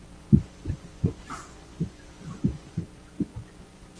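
A series of soft, dull thumps at uneven intervals, roughly two a second, with a faint brief rustle about one and a half seconds in.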